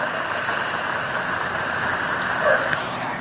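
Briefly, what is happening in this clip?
Steady rain falling, with a pit bull barking.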